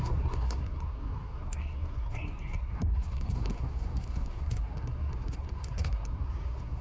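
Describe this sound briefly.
Small clicks and scratches of a thin pick working wire terminals out of a Honda Acty's plastic dash-cluster wiring connector, with a few sharper knocks.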